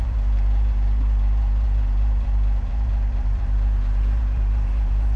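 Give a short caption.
Loud, steady electrical hum: a low buzz with evenly spaced overtones that does not change.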